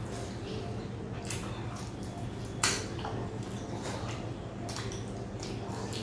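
Close-up eating sounds: fingers squishing through curry-soaked luchi and egg in steel plates, with chewing and a string of small wet clicks, the sharpest about two and a half seconds in.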